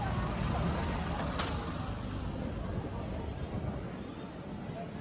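Low engine rumble of a red London bus running close alongside, fading about three and a half seconds in, under the chatter of a crowd on the pavement. A single sharp click about one and a half seconds in.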